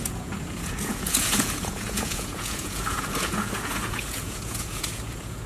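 Leaves and twigs of dense brush rustling and snapping as a person pushes through it, with scattered clicks and a busier burst of rustling about a second in.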